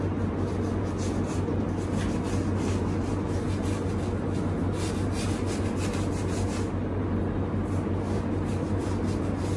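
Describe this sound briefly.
Paintbrush scrubbing paint onto a stretched canvas: short, irregular scratchy brush strokes coming in runs, over a steady low hum.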